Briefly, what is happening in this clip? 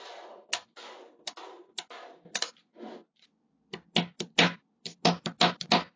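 Small magnetic metal balls clicking and snapping together under the fingers as they are pressed into place, in single clicks and quick runs of clicks, with a few dense rattling bursts.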